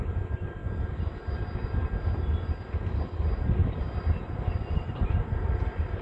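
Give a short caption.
Diesel locomotive rumbling steadily as it hauls a passenger train, mixed with wind buffeting the microphone.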